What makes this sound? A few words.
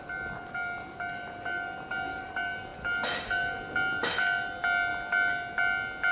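crossing bell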